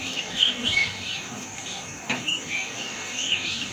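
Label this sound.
bird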